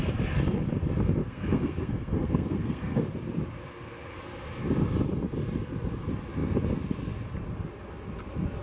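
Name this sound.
jet engine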